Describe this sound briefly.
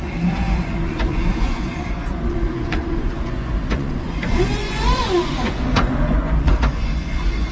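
A 5-ton electric forklift travelling with a load: a steady low hum and rumble in the cab.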